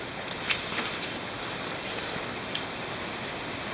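Steady faint hiss, with a light tick just under a second in.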